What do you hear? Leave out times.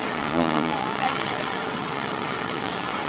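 Steady rushing noise of riding a bicycle, wind and tyres on the path.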